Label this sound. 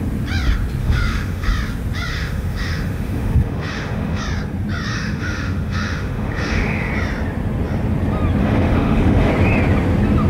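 bird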